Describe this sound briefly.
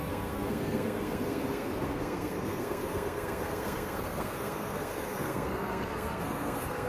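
Steady road and wind noise of a car travelling at speed on a highway, heard from inside the car by the side window.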